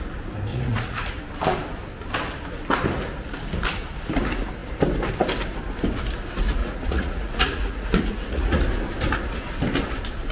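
Footsteps climbing concrete stairs strewn with grit and debris, about two steps a second.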